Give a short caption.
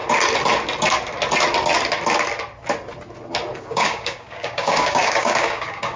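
Push-along popper toy rolled across the floor, its plastic balls popping and clattering inside the clear dome in rapid, irregular clicks.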